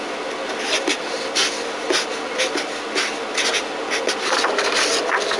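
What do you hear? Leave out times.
Marker pen writing on paper in many short, scratchy strokes as figures and brackets are written out.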